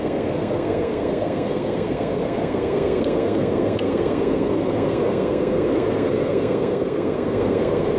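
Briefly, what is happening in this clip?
River water rushing steadily over and below a weir.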